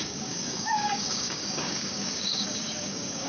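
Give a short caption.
Continuous high-pitched drone of insects.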